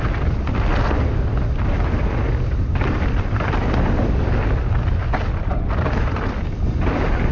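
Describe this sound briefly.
Mountain bike riding fast down a rocky trail: a steady low rumble of wind buffeting the helmet-mounted camera's microphone, broken by frequent short knocks and rattles from the bike over the ground.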